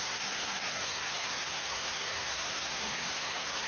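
A steady, even hiss with no distinct events or changes.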